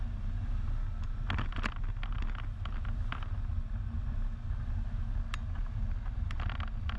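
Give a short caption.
ATV engine running under way with a steady low rumble and a faint wavering whine, and clusters of short knocks and rattles as the machine rides over bumps.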